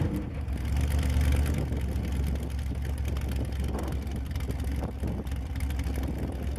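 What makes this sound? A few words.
race car engine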